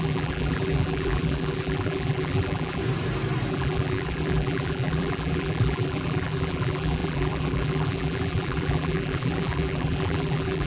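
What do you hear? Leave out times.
Steady low drone of a running commercial air-conditioning unit and its machinery, an even hum with constant low tones that does not change.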